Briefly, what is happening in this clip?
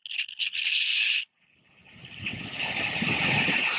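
Wind noise from the airflow of paraglider flight buffeting an action camera's microphone.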